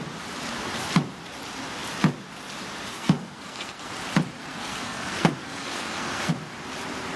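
Traditional Korean drum beaten in a slow, steady marching beat: eight even strokes about a second apart, each a short low boom.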